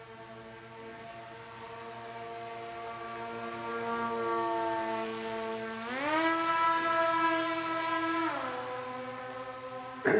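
Electric motor and propeller of a small foam RC F-117 model in flight, a steady whine that speeds up and rises in pitch about five and a half seconds in, holds for about two seconds, then drops back. A short loud thump near the end.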